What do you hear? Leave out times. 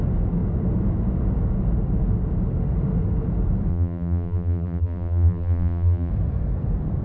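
Steady, loud machine hum from the elevated Keikyu railway, holding one constant mid-pitched tone over a broad rumble.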